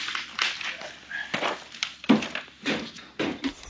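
Irregular knocks and clinks of metal grommet-setting tools being handled and struck on the shop floor, about seven or eight in all, the loudest a little past halfway.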